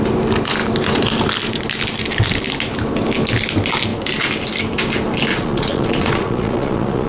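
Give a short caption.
Packaging being handled: crinkling and crackling in two runs of quick clicks.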